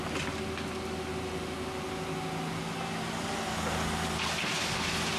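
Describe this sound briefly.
Cat 305.5E2 mini excavator's diesel engine running steadily under the work, with scraping and clattering of broken asphalt slabs as the bucket dumps them into a dump truck and digs out more.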